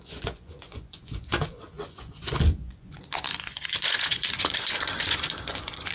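Foil trading-card pack wrapper crinkling and being torn open. A few faint ticks come first; the crackling starts about three seconds in and grows loudest near the end.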